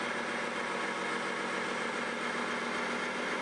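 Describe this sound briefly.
Radio-controlled wheel loader working a granite block beside an RC truck.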